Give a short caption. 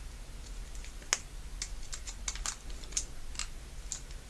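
Irregular light clicks and ticks of a small Torx screwdriver working screws out of the metal body of a Shimano Stradic spinning reel.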